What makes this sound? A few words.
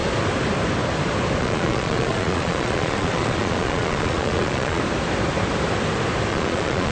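waterfall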